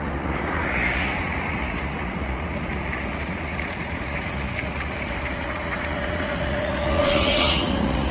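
Electric scooter with an 800 W brushed motor riding up and passing close by: its motor whine settles into a steady tone from about halfway and drops slightly in pitch as it goes past, with a brief louder rush near the end. Wind noise on the microphone.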